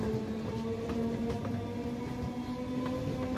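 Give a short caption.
Eastern Railway EMU local train running past close by, a steady rumble and clatter of wheels on rail.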